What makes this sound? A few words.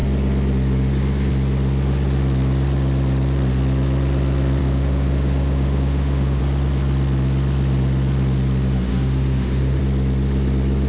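car exhaust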